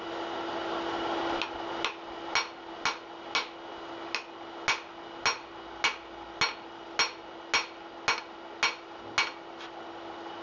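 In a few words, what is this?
hammer on anvil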